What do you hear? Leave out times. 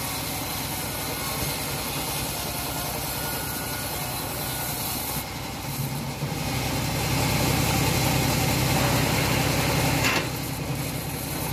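Homemade bandsaw mill running with its blade sawing lengthwise through a teak slab, a steady drone that grows louder in stretches as the blade works under load in the wood.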